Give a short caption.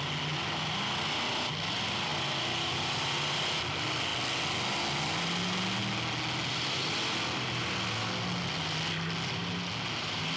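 Several demolition derby cars' engines running hard and revving at once, their pitch rising and falling continually, loud.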